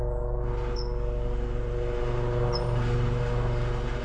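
A steady low mechanical hum made of several constant tones, with three brief high chirps: about a second in, near the middle and at the end.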